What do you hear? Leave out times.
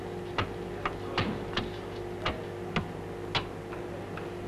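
Switches and knobs on a Hilger & Watts spectrometer console clicking as it is set up: about eight sharp, irregular clicks.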